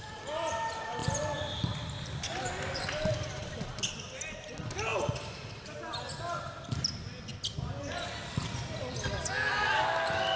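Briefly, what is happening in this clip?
Volleyball being played in a gym: sharp knocks of the ball being hit and landing, with players shouting several times over background chatter.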